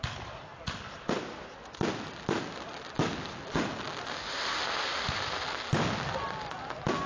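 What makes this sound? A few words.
fireworks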